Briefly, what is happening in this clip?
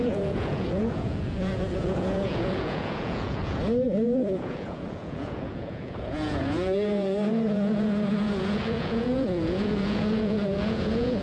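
An 85cc two-stroke motocross bike engine is revved hard, its pitch climbing and dropping repeatedly with the throttle and gear changes. There is wind rush on the helmet camera.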